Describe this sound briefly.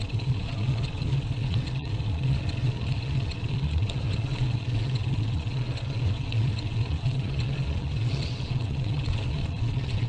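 Steady rumbling road and drivetrain noise of a bicycle climbing on tarmac, picked up by a camera mounted on the bike.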